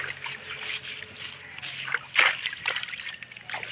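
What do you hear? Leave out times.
Shallow stream water splashing and sloshing as a woven bamboo fish trap is handled and pulled out of it, with scattered clicks and rustles of straw and wicker.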